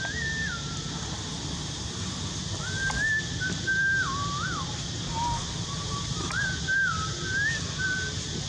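Whistling: a slow run of held notes that step and slide up and down in pitch, over a steady outdoor background hiss.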